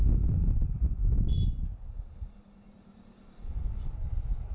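Motorcycle ride in traffic: engine and wind rumbling on the microphone, easing off about one and a half seconds in with a brief high squeak, then picking up again about three and a half seconds in.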